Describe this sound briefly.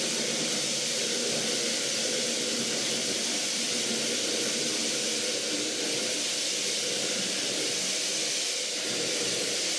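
Handheld shower running: a steady spray of water pouring through a cut plastic bottle into a plastic jerry can.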